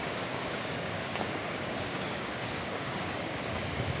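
Steady rushing of water from a nearby waterfall.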